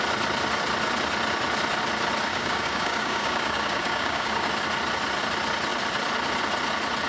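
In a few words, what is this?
engine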